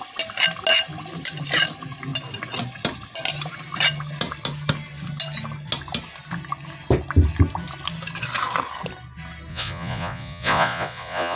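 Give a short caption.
Chile sauce sizzling in the hot oil and fried pork as it goes into the pot.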